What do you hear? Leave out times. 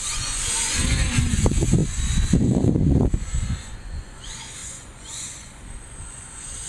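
Electric RC plane's brushless outrunner motor and 12x6 propeller whining, pitch gliding up and down with the throttle. Heavy wind buffets the microphone.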